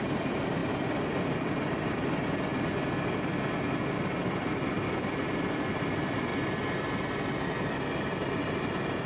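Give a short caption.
Helicopter in steady flight heard from inside the cabin: a constant loud drone of engine and rotor, with a steady high-pitched whine running through it.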